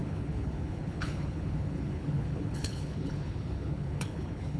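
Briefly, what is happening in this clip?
Metal spoon clinking and scraping against ceramic plates as shredded cabbage is spooned onto a plate of rice: a handful of scattered light clinks.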